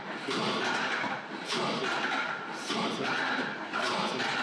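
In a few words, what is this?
leg press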